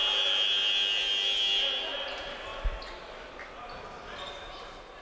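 Arena scoreboard horn sounding once, a steady buzz of about two seconds that rings on briefly in the hall as it stops, signalling a substitution. A single thump, a basketball bounce, comes about two and a half seconds in.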